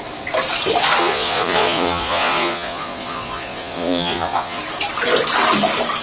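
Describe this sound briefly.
Water sloshing and being poured over a small dog standing in a partly filled bathtub, in irregular splashes and pours.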